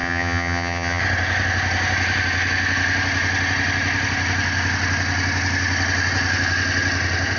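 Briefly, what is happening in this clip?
Kymco AK 550 scooter's parallel-twin engine idling steadily.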